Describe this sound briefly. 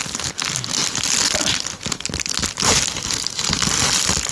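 White plastic mailer crinkling and tearing as it is handled and opened by hand.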